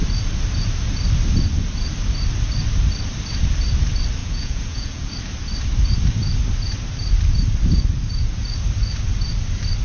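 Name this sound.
insect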